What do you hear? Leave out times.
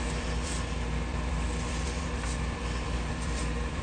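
Steady low hum and hiss of a room, with a few brief rustles and soft knocks close by.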